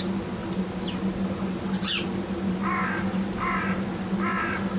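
Three harsh caws from a crow-family bird, spaced under a second apart in the second half, after a couple of thin high chirps from small birds. A steady low hum runs underneath.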